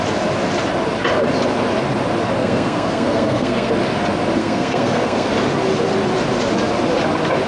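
Steady room noise picked up by a desk microphone, with a few light clicks and rustles from papers and a pen being handled at the table; the sharpest click comes about a second in.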